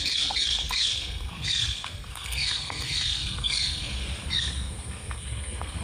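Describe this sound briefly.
Birds calling in quick runs of short, high chirps and squawks, each call falling in pitch.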